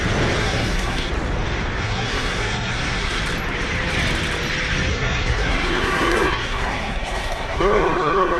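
Train running with a steady loud rumble, and two whistle blasts about two seconds apart in the second half. Each blast lasts about a second and slides down in pitch as it stops, and the second is the louder.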